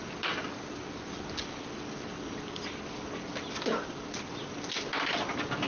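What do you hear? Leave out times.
Mentos mints being worked out of their paper roll by hand, with a few scattered sharp clicks as candies drop onto a plastic folding table. The mints come out slowly.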